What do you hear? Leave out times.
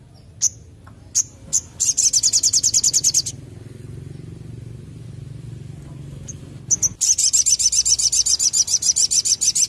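Sogon sunbird singing.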